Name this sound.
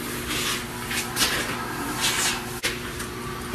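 cleaning rag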